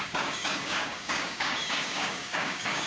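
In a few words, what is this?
steam locomotive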